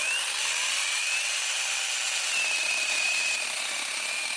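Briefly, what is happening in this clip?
Akaido cordless brushless angle grinder driving a chainsaw attachment, its chain cutting through a log: a steady high-pitched motor whine.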